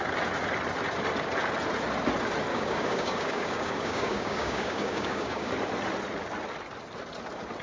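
A load of crushed stone sliding and rattling out of a tipper truck's raised steel body onto a heap. A steady rushing rumble that eases off near the end.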